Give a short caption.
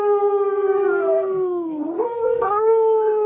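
Basset hound howling: a string of long howls, each starting high and sliding down in pitch, with brief breaks between them.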